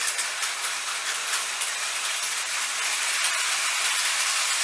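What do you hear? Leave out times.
Battery-powered Plarail toy trains running along plastic track: a steady whirring rattle of small motors and plastic wheels with many fine clicks.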